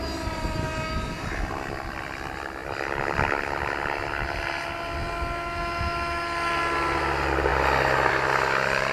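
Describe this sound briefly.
Electric RC helicopter flying 3D manoeuvres in the distance. Its rotor and motor whine keeps rising and falling in pitch, with repeated swells of louder blade noise as the collective is pumped under load.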